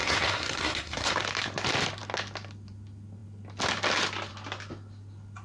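Crinkling of a Takis crisp packet being handled, mixed with the crunch of a rolled tortilla chip being chewed, in dense crackles for the first two and a half seconds. It goes quiet, then gives one more short rustle about four seconds in as the packet is swung about.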